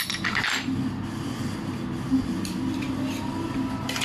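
Chrome steel sockets and tool pieces clinking against each other and the plastic holder rail as they are handled, with a quick run of sharp clicks in the first second and a few more near the end.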